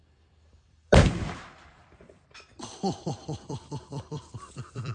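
A homemade rocket goes off inside a wooden barn with one sudden loud bang that rings away over about half a second. A couple of seconds later comes a run of short sounds, each falling in pitch, about three a second.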